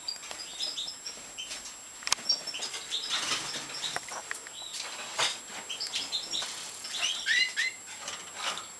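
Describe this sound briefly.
Caged goldfinches of the large major race chirping and twittering.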